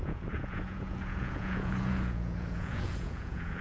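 Wind rushing over the microphone of a camera mounted on a moving road bike, with a steady low hum that swells in the middle and fades near the end.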